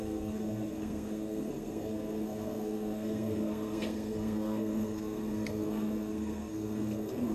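Steady low motor hum, even in pitch, with a couple of faint ticks about three and a half and five and a half seconds in.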